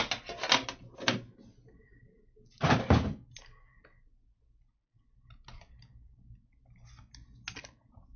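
Cardboard trading-card boxes being handled: a few light knocks and clicks as the lid comes off and the yellow inner box is lifted out, then a dull thud about two and a half seconds in as the box is set down on the table mat. One more click comes near the end.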